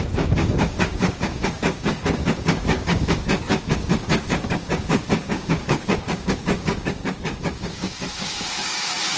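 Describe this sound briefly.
GWR tank steam locomotive working along the line.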